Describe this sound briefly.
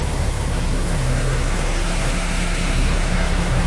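Sonalika DI-42 RX Sikandar tractor's diesel engine running steadily at working speed, driving a thresher through a long belt.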